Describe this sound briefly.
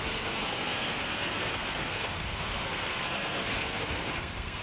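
Steady outdoor background hiss on a nest-camera microphone, with a faint hum at times. Faint high peeps come now and then from a bald eagle chick softly begging to be fed.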